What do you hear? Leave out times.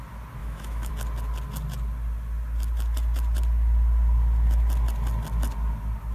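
A felting needle repeatedly stabbing into wool on a felting pad, heard as a scatter of faint, irregular light clicks.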